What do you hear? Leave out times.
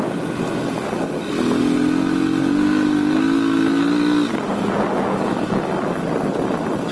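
Honda XR200 dirt bike's single-cylinder four-stroke engine running under way, its pitch repeatedly rising and falling with the throttle.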